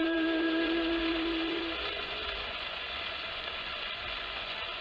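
The final held note of a 78 rpm shellac record fades out about one and a half seconds in. After that only the record's steady surface hiss and crackle is left, slowly dying away before the audio stops abruptly.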